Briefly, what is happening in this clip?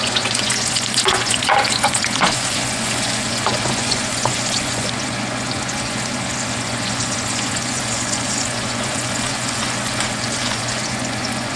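Sliced onions sizzling as they fry in a hot wok, a steady hiss.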